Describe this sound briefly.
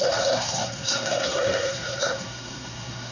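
Cold water poured from a bamboo ladle into a tea kettle, splashing and trickling with a ringing note.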